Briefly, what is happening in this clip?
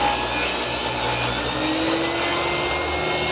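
Table saw ripping a long wooden board lengthwise: a steady, continuous cutting noise as the board is fed along the fence through the blade.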